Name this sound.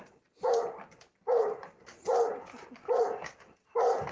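dog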